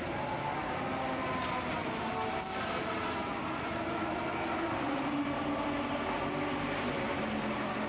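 Steady engine noise of race cars on the circuit, several engine pitches overlapping and slowly rising and falling without a break.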